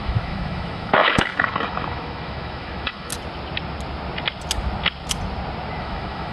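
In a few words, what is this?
pistol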